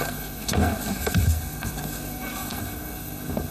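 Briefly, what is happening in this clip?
Knocks and clicks on a podium microphone.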